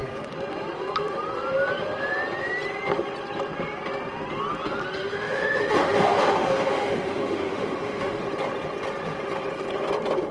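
Keihan electric train in a tunnel, sped up six times: the traction motors' whine rises in pitch twice as the train pulls away. The running noise is loudest about six seconds in, then carries on steadily.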